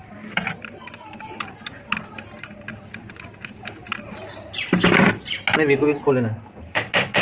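Metal clicks and taps from a hand-crank sewing machine's crank and handwheel parts being handled and loosened. Near the end comes a quick run of sharp metallic clicks, about six a second.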